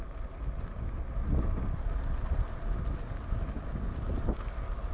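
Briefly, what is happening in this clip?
Wind buffeting the microphone on a moving motorbike, with the motorbike's engine running underneath.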